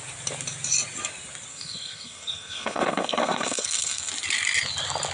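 Hard, freshly fried carrot gaja clattering against each other and a metal wire skimmer as they are tipped onto a plate, a burst of knocks about two and a half seconds in with a few clicks after. The hard, rattling sound is the sign that the gaja have fried firm and crisp.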